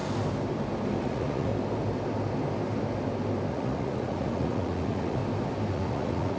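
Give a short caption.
Steady cabin drone of a Dash 8-Q300's Pratt & Whitney Canada PW123 turboprop engines and propellers at taxi power, a low hum with a strong propeller tone.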